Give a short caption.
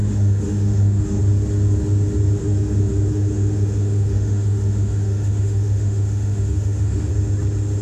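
Dash 8-Q400's Pratt & Whitney PW150A turboprop engines and six-blade propellers at takeoff power, heard from the cabin next to the engine: a loud, steady low drone through the takeoff roll and climb-out.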